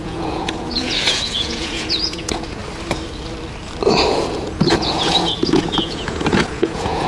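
Grass and leaves rustling and snapping close by as wild strawberries are picked by hand, with a few sharp crackles in the second half. Small birds chirp in the background.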